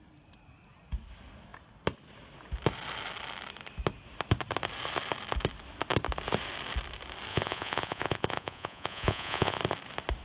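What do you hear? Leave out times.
Star mine fireworks barrage: a rapid, irregular run of shell launches and aerial bursts with crackling stars between the bangs.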